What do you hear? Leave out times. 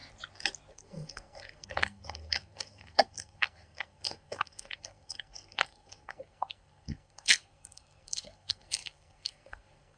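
Close-miked chewing of a soft custard bun dipped in Nutella, with many short, irregular mouth clicks.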